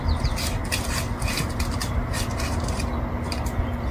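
Dry twigs and dead vines crackling and rustling in a run of short sharp snaps as a cat moves through the brush, with a few short falling bird chirps near the start.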